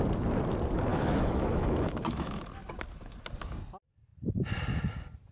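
Wind rushing over an action camera's microphone, with road-bike rolling noise and a few sharp clicks, dying down as the bike slows to a stop. About four seconds in, the sound cuts off abruptly and a brief voice follows.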